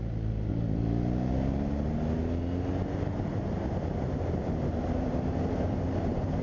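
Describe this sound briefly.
BMW R1200GS boxer-twin engine pulling the bike through bends.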